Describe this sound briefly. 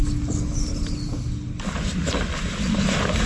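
Steady low hum of an electric trolling motor on a fishing boat, with a few short falling bird chirps.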